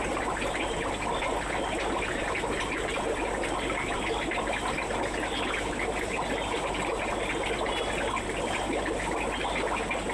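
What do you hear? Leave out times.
Water trickling and splashing steadily, with a faint, steady high-pitched whine above it.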